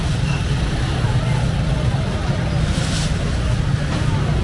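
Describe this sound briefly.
Busy market background: a steady low rumble under faint, indistinct voices, with a few short knocks.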